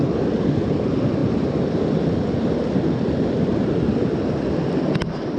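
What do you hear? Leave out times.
Fast mountain creek rushing over rocks through a whitewater riffle: a steady, even rush of water.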